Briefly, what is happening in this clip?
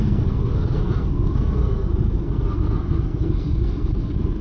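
V-twin cruiser motorcycle engine under way. Its pitch rises several times as it pulls through the gears and falls as the bike slows.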